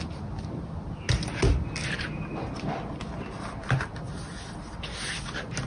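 The OTOFIX D1 scan tool's plastic front housing and screen assembly being handled and set down on a table: a few knocks, the loudest about one and a half seconds in and another near four seconds, with soft rustling between.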